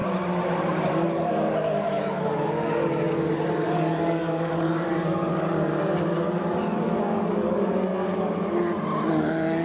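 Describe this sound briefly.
Several race car engines running at once on the track, their overlapping notes rising and falling as the cars lap.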